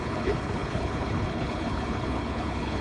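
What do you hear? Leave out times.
Steady drone of an ATR 72-600's twin turboprop engines and propellers, heard from inside the cockpit on approach: an even rumble and rush of air with faint steady hum tones running through it.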